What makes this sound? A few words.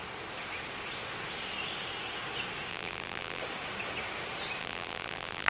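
outdoor ambience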